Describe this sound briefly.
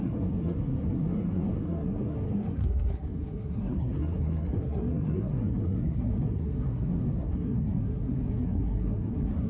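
Cabin noise of an Airbus A320-214 on short final, its CFM56 engines and the airflow making a loud, steady rumble with a low hum.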